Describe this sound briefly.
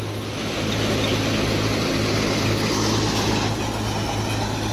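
Tractor-powered Punni back-to-back thresher running steadily: a loud, even low drone from the machine and its tractor, with the rushing noise of chopped straw blown through the delivery pipe into the trolley.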